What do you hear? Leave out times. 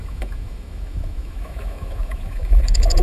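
Muffled sea-water sound heard through an underwater camera housing.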